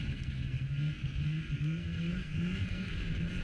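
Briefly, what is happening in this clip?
Snowmobile engine running loud and continuously while under way, its pitch rising and falling again and again as the throttle is worked.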